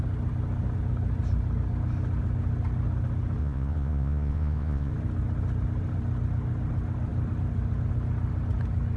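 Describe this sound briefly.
Small propeller aeroplane's piston engine and propeller running steadily, heard from inside the cockpit, with a constant low drone and two steady tones.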